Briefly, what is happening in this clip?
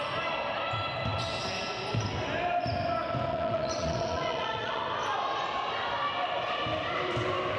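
Basketball bouncing on a wooden court during play, with players' voices calling out, echoing in a large sports hall.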